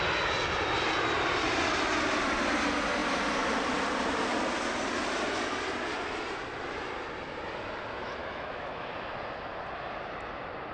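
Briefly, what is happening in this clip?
Jet airliner flying low overhead on approach to land.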